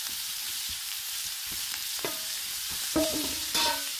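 Root vegetables sizzling in peanut oil in a very hot frying pan, a steady hiss. A few sharp knocks as the pan and vegetables are tossed and stirred, the loudest near the end.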